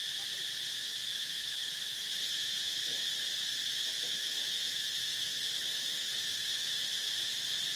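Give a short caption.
Steady chorus of forest insects: a continuous shrill drone that holds the same pitch and level throughout without a break.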